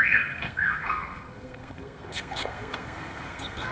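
Two short, high, squeaky animal cries in quick succession within about the first second, each rising and then falling away, followed by a few faint light clicks.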